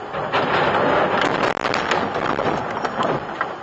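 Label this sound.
slush splash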